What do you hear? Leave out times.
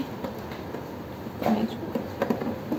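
Scattered light clicks, knocks and rubbing of plastic as a grey multi-line connector is pushed into a port on a pressotherapy machine and its cables are handled.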